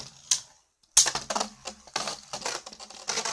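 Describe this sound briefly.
Beyblade Burst spinning tops clattering against each other and the plastic stadium in a rapid, irregular run of sharp clicks and clacks.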